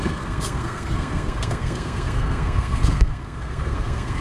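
Steady low rumble of a boat's outboard motor idling, with a faint steady hum above it; the level dips suddenly about three seconds in.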